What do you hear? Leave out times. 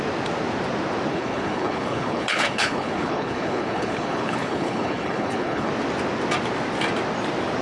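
Steel plates and bowls clinking sharply now and then as they are washed by hand.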